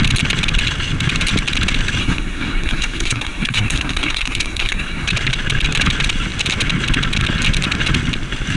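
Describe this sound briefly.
Mountain bike descending a rough dirt trail at speed: tyres running over dirt and roots, with many short rattles and clatters from the chain and frame over the bumps.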